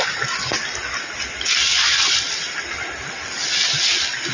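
Fast-flowing river running through small rapids, a steady hiss of moving water, with a louder surge of water noise about two seconds in and a single sharp click just before it.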